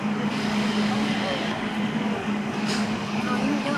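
Indoor ice rink background: a steady low hum over a constant hiss, with faint voices. About three seconds in there is a brief scrape of a figure skate blade on the ice.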